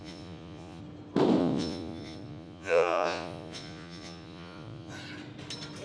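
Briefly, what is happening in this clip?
A cable pulldown machine in use: metal clinks and clicks from the weight stack and cable hardware, with several short voice sounds that fall in pitch.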